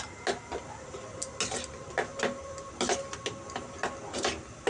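A steel spoon stirring yogurt and spices in a stainless steel bowl, clinking against the bowl in irregular taps, two or three a second, with a faint ring from the metal.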